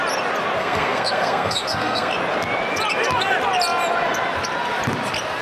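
Arena crowd noise during live basketball play, with sneakers squeaking in short high chirps on the hardwood court and the ball bouncing.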